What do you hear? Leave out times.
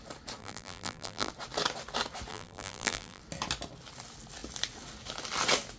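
Scissors snipping through a yellow padded mailer, with irregular crinkling and crackling of the paper envelope as it is handled.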